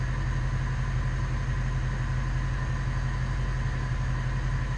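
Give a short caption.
A 1996 bucket truck's engine running steadily at idle: an even, deep drone with a faint steady high tone above it.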